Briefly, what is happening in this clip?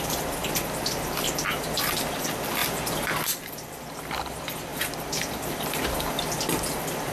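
Raw swimming crab being pulled apart by hand: scattered small wet clicks and crackles of shell.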